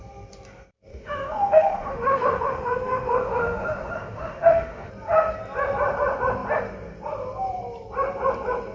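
A dog whining and yelping in several long high-pitched stretches with short breaks between them. It starts about a second in and dies away near the end.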